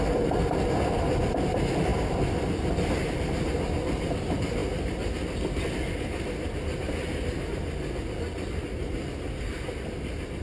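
Puffing Billy narrow-gauge steam train rumbling away along the rails, fading steadily as it moves off. There are a few sharp clicks from the track about a second in.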